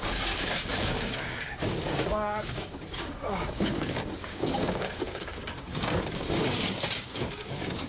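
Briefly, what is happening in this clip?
Trash being rummaged through in a dumpster: cardboard boxes and plastic bags rustling and scraping, with repeated knocks and clatter as items are pulled out and moved.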